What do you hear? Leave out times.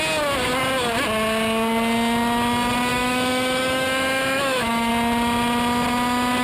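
Kreidler Van Veen 50cc single-cylinder two-stroke racing engine screaming at high revs under full throttle.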